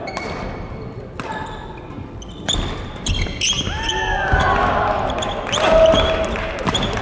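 Doubles badminton rally in a hall: sharp racket strikes on the shuttlecock at irregular intervals, with court shoes squeaking on the floor between the shots.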